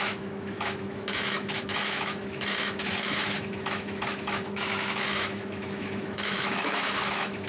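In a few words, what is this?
camera shutter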